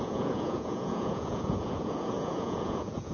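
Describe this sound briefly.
Ultralight canister gas stove burner running under a pot of water, a steady, even rushing noise of the gas flame, just lit by its piezo igniter.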